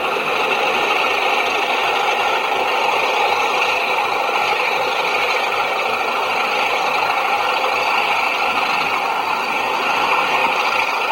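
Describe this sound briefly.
Diesel locomotive engines running steadily at idle.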